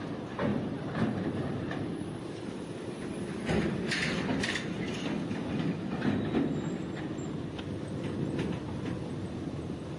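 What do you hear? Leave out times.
City street traffic: a steady low rumble of passing vehicles.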